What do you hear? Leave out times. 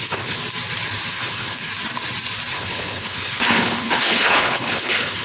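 Diced onions sizzling in oil in a deep non-stick pot.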